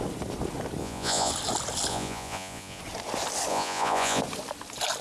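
Wind rumbling on the microphone and water sloshing around a kayak as a hooked fish is brought alongside. There is a short splashing burst about a second in, then a few sharp knocks and splashes near the end as the fish is reached for.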